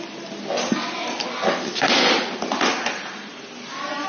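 A few separate knocks and clicks from hands handling items on a workbench, the loudest about two seconds in.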